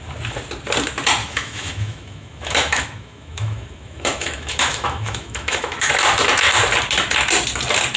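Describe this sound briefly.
Plastic bag and food wrapping rustling and crinkling in irregular bursts as a packed meal is unwrapped by hand.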